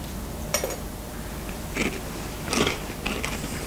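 A person eating from a spoon: a few quiet, short mouth and lip sounds, about a second in and again around two to three seconds in.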